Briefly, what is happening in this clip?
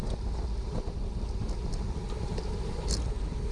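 Wind rushing over the microphone of a GoPro mounted on a road bike moving at about 22 to 31 mph: a loud, steady low rumble of wind and tyre noise, with faint scattered clicks.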